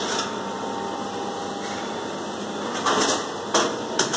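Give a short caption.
Steady background hum of a fast-food kitchen, broken by a few short knocks and clatters.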